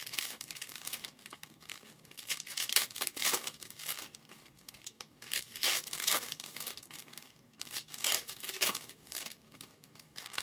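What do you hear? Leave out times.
Foil trading-card pack wrappers (2023 Prizm NFL packs) being torn open and crinkled by hand, in irregular bursts of crackling with short lulls between.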